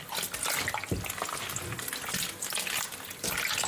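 Water running from a tap and splashing unevenly into a sink.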